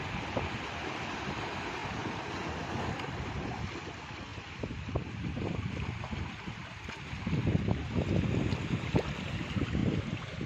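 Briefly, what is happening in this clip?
Wind buffeting the microphone over surf washing on rocks.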